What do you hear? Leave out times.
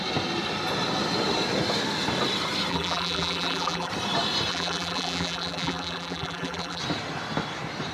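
BR Standard Class 4MT 2-6-4 tank engine No. 80151 working a passenger train past at close range: a rising hiss and rush of steam as it approaches.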